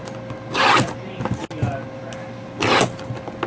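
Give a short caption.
Shrink-wrapped cardboard trading card boxes being slid and handled on a desk: a series of short, irregular scraping swishes, with a faint steady hum underneath.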